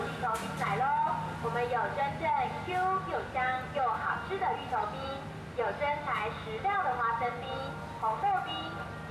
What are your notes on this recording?
The sale of ice cream, Zoom H4n